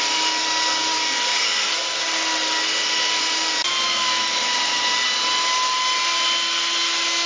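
Handheld electric belt sander running steadily while it is pushed along a glued-up wooden plank deck to sand it flat. A steady motor whine sits over the hiss of the belt on the wood.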